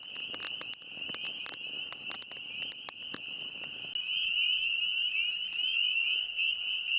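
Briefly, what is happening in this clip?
Chorus of many frogs calling at once: a dense, steady, high trilling.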